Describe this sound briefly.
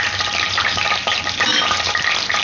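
Chopped garlic sizzling and crackling in hot oil in a kadai, the tempering (vaghar) stage as the garlic is let turn lightly golden.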